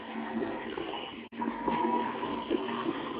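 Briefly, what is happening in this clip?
Fire apparatus running, a steady engine hum under a continuous rushing noise.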